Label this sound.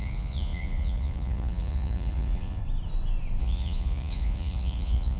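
turkey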